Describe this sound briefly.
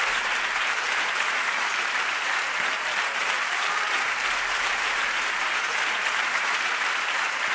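A theatre audience applauding a ballet curtain call.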